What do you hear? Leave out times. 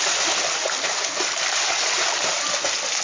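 Children flutter-kicking on kickboards in a swimming pool: a steady, irregular splashing of legs beating the water surface.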